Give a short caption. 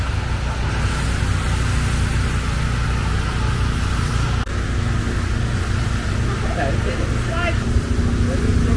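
ATV engine idling with a steady low rumble.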